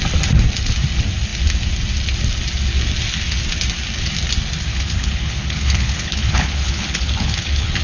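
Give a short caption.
Batter-coated perilla leaves frying in hot oil in a frying pan.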